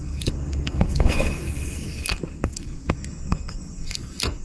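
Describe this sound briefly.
Steady high-pitched drone of summer insects, broken by scattered sharp clicks.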